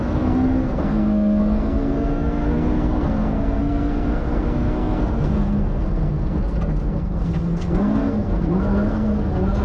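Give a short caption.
Rally car's Vauxhall 2.0-litre four-cylinder race engine driven hard on a stage, heard from inside the car: the revs climb and drop again and again through gear changes and lifts, over steady road and tyre noise.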